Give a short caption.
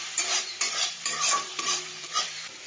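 Mustard-based spice paste sizzling in oil in a metal kadai while a flat metal spatula stirs it, scraping the pan.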